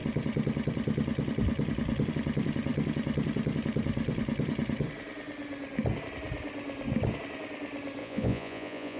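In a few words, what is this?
model engine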